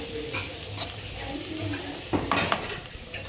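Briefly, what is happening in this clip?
Chopped onions sizzling in hot oil in a metal kadai while a steel spatula stirs and scrapes them, with irregular clacks of the spatula against the pan. The onions are being sautéed until they turn glassy.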